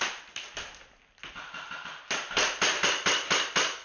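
Airsoft rifle with a Polarstar Jack compressed-air engine firing single shots, each a sharp crack: a few uneven shots at the start, then after a short pause a steady string of about four shots a second.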